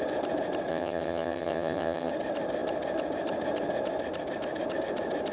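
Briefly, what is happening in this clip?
Single-cylinder live-steam model traction engine (Maxitrak 1-inch scale Case 80 hp) running fast, a quick, even rapid beat.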